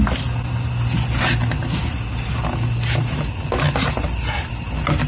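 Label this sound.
ratchet wrench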